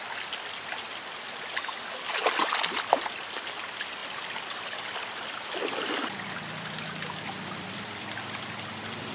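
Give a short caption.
Shallow creek flowing steadily over riffles.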